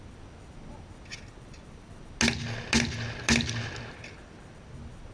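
Three shotgun shots in quick succession, about half a second apart, each with a short ringing tail, shortly after a faint click.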